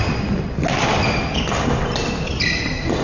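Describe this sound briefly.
Badminton rally.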